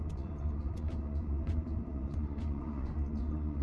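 Steady low road and engine rumble inside a moving car's cabin, with faint ticks at an even pace of about one every two-thirds of a second.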